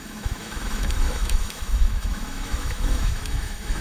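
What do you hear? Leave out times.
Enduro motorcycle engine revving and easing off again and again as the bike rides a rough trail, with a couple of sharp knocks from the bike going over bumps.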